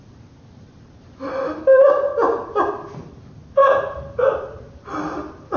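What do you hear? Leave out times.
A man's acted sobbing.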